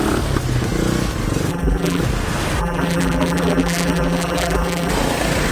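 Small engine of a go-kart-based mini monster truck running steadily as the truck drives.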